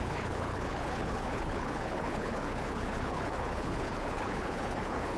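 Shallow, rocky small stream running over stones and through riffles: a steady rush of flowing water.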